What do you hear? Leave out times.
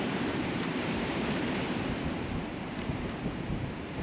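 Wind buffeting the microphone.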